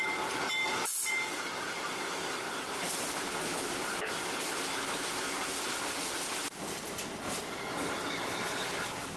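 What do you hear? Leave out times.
A locomotive bell rings steadily, stroke after stroke, over the running noise of a GE B23-7 diesel locomotive.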